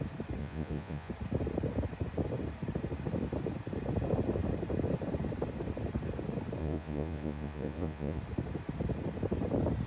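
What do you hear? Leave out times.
Car air conditioning blowing hard from the dash vents, its airflow buffeting the microphone in uneven gusts.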